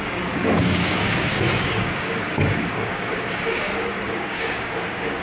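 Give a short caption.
Hot stamping press cycling on a fishing jig.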